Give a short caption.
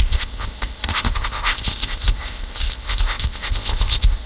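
Typing on a computer keyboard: rapid, irregular key clicks with dull thumps underneath.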